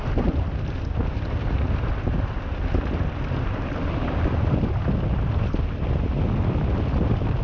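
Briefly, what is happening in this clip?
Wind buffeting the action camera's microphone over the steady crunch and rumble of mountain-bike tyres rolling fast on a gravel track, with the bike rattling over small bumps.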